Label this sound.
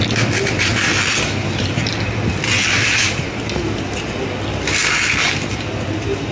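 knife cutting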